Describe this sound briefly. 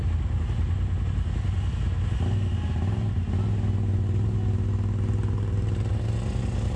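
Polaris RZR Turbo side-by-side's turbocharged engine running along a trail, heard from inside the cab, its engine note shifting up and down a few times as the throttle changes.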